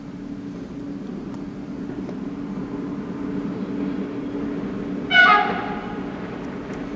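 An approaching freight train's locomotive gives one short horn blast about five seconds in, over the steady low drone of the train coming down the line.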